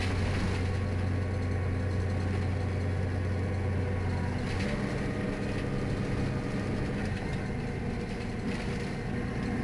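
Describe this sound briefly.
Mercedes-Benz Citaro city bus engine idling steadily with a low, even hum.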